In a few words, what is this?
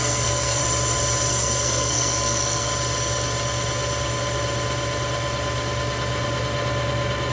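metal lathe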